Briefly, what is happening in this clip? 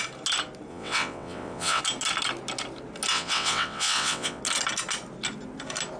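Steel shift forks and rail in an aluminium T5 transmission top cover clicking and clinking as they are worked into place by hand, many sharp, irregular clicks throughout.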